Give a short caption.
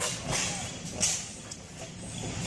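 Antique stationary hit-and-miss gas engines running, firing with irregular sharp pops over a low steady rumble.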